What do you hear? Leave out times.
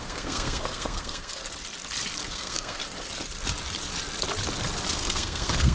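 Mountain bike descending a dirt forest trail at speed: a steady rushing noise of tyres rolling over the dirt, broken by scattered sharp knocks and rattles from the bike over bumps, with a low rumble.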